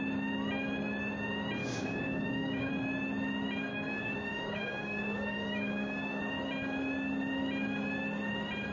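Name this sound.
warning alarm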